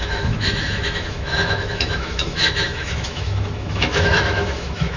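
Stifled, uneven breathing and sniffs of a crying girl, with soft rasping rustles of cloth, over a low steady rumble.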